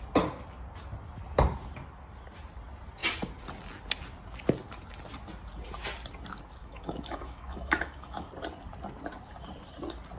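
Horse biting into and chewing a sprinkled frosted donut: irregular crunching, smacking clicks from its mouth over a low steady hum.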